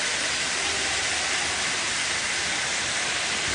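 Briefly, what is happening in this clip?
Heavy monsoon rain pouring steadily onto waterlogged ground, an even, unbroken hiss.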